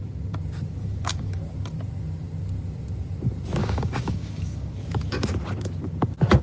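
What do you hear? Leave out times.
A small songbird pecking and rummaging among black sunflower seeds in a plastic window-mounted feeder.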